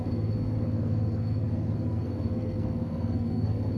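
Pikes Peak cog railway train running up the mountain, heard from inside the passenger car: a steady low drone with a constant hum and a faint high whine over it.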